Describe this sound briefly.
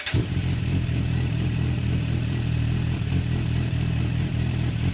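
Suzuki GSX-R1000 inline-four running through a Yoshimura carbon slip-on muffler.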